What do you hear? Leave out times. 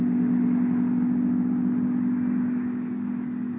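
A vehicle engine running with a steady, unchanging hum.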